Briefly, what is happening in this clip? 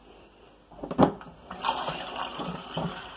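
Water handling with a plastic cup.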